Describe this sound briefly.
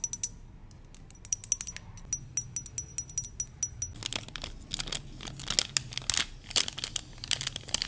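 Long acrylic fingernails tapping and clicking rapidly on a carved wooden box.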